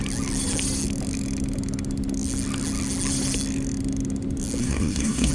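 Water and wind noise on a fishing boat, a hiss that swells and fades every couple of seconds over a steady low hum, with scattered faint clicks.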